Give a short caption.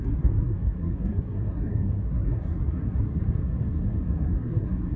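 Airbus A321-231's twin IAE V2500 turbofan engines spooling up to takeoff thrust, heard from inside the cabin.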